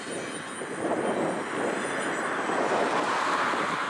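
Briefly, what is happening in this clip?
Doublestack intermodal well cars rolling past over a bridge.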